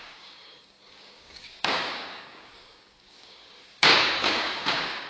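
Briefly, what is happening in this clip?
Plastic practice swords striking during sword sparring: sharp clacks, each ringing out in the echo of a large hall.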